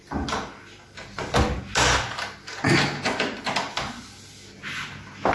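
Irregular soft knocks and thumps of movement, about eight in all, the loudest about one and a half seconds in.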